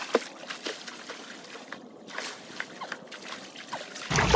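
Pool water splashing and sloshing with a swimmer's strokes, with many small drips and laps against the water surface, getting much louder near the end.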